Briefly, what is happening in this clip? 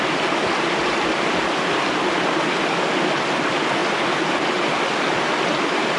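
Small mountain creek flowing over rocks: a steady, even rushing of water.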